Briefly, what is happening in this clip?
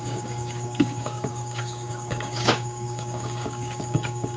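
A person chewing pancit noodles and fried dried fish.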